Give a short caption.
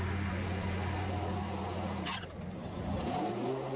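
Exmark 48-inch walk-behind mower's engine running steadily while mowing.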